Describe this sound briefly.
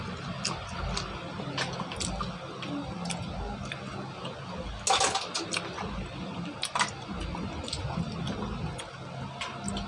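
Green mussel shells clicking and clacking as they are pried apart by hand over a metal pan. The clicks are scattered.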